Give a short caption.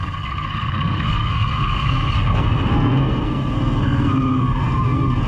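Big-block V8 of a dirt modified race car heard from inside the cockpit, running at low, steady speed on a slow warm-up lap.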